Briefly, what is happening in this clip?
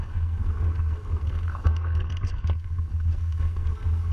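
Mountain bike rolling down a rough dirt singletrack, heard through an action camera: a steady low wind rumble on the microphone with frequent rattles and clicks from the bike over the bumpy ground.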